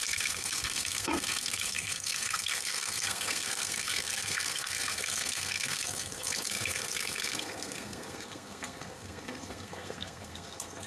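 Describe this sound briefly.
Water running from a tap into a metal wok as it is scrubbed and rinsed in a concrete basin, with scattered knocks and scrapes of the pan.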